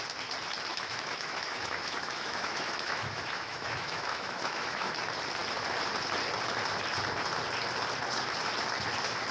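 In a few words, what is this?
crowd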